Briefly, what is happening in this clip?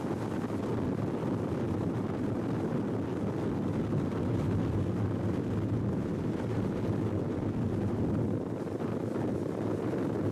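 Steady rumble of a motorboat under way, with water rushing past the hull and wind buffeting the microphone.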